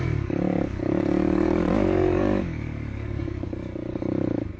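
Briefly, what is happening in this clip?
Dirt bike engine revving up and down through the gears on a rough single-track trail, with clattering knocks from the bike over the rough ground.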